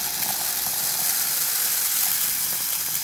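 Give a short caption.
Steady hiss of nitrogen gas streaming from a long-needle blowgun at about 40 PSI into the top of a food bucket under its gasket lid, displacing the oxygen in it.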